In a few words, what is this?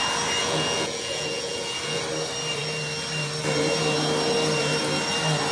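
hand vacuum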